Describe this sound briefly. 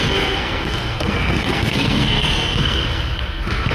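Basketball game on a wooden indoor court: the ball bouncing and players' feet thudding, with several high sneaker squeaks.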